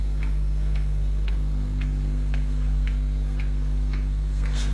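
Steady low electrical hum with faint, regular ticks about twice a second.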